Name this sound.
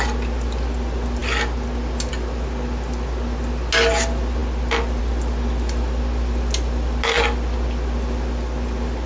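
spoon in pan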